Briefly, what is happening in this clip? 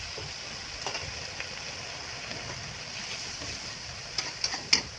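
Water poured into a hot wok of frying green chillies sizzles loudly.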